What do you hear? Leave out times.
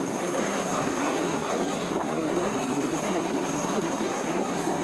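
Eurocopter Tiger attack helicopter flying low and hovering, its main rotor and twin turboshaft engines running steadily, with a constant high turbine whine over the rotor noise.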